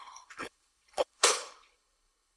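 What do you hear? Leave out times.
A metal spoon clinking against a ceramic soup plate while eating soup.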